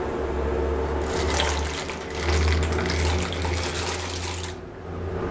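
Water at a rolling boil bubbling in a wide pan. From about half a second in until nearly four and a half seconds in, dry macaroni pours into it, making a dense crackling splash, then it settles back to a steadier boil.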